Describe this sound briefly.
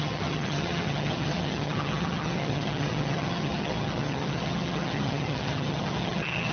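Big-box store ambience with a steady low hum and faint background voices.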